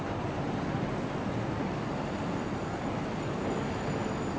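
Electric commuter trains running slowly in over the junction toward the platform, a steady noise with no distinct wheel clicks.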